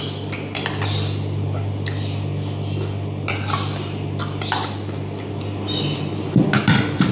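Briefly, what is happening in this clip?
Metal spoon clinking and scraping against a stainless steel bowl and a plate in irregular clusters of sharp clinks, over a steady low hum.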